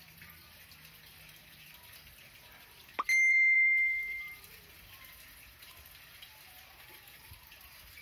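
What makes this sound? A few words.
ding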